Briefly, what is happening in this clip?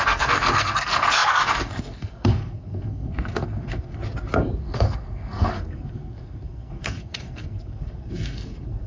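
Sheets of patterned paper and cardstock being handled, slid and rubbed by hand, with a glue bottle's tip scraping across the paper. It comes in scratchy stretches.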